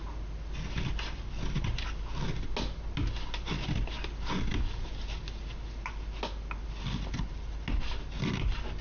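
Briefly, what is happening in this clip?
Flexcut roughing knife paring lime wood (basswood) by hand: many short slicing cuts at an irregular pace, some in quick runs, with gaps between them.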